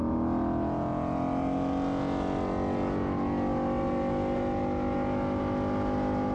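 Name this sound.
car engine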